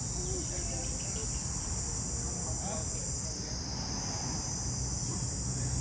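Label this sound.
insects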